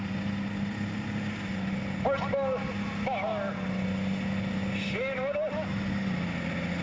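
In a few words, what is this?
tractor engine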